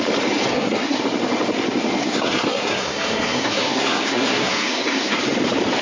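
Helicopter rotor and engine noise at close range: a steady, dense rushing with no clear engine pitch, as the helicopter goes over and comes down.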